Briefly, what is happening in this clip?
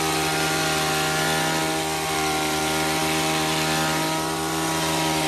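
Gasoline dual-blade hedge trimmer's small two-stroke engine running at high speed while its blades cut through tea bushes. The engine holds steady.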